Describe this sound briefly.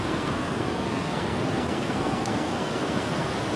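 A small mountain creek rushing over rocks and little cascades.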